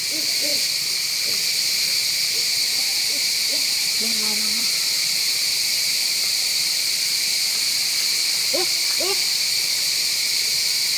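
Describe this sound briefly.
Steady high-pitched drone of insects in the forest, unchanging throughout.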